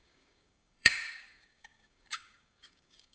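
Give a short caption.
Sharp metallic clicks and clinks from handling a 3M Window Weld urethane cartridge and pulling off its metal bottom cap by the ring tab.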